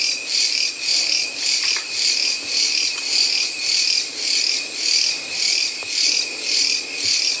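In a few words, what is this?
crickets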